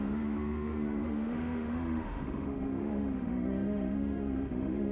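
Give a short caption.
Enduro dirt bike engine heard from on board, revving up and down constantly as the throttle is worked over rough trail.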